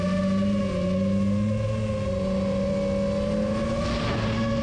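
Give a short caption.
FPV racing drone's motors and propellers whining under throttle as it chases an ice-racing car.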